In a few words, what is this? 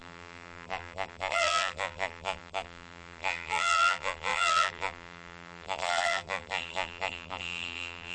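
chicken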